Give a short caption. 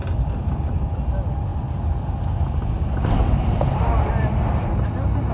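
Running noise of an Avanti West Coast Class 390 Pendolino electric train at speed, heard from inside the carriage.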